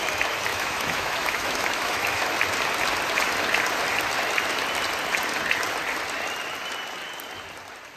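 Theatre audience applauding, dense steady clapping that fades out near the end.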